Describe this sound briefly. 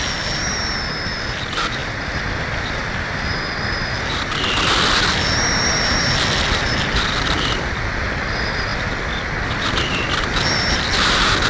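Wind rushing over the microphone of a keychain camera carried aboard a Cularis RC glider in flight.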